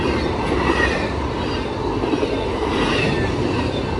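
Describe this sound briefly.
Double-stack intermodal freight train passing at close range, its steel wheels rumbling and clattering over the rails.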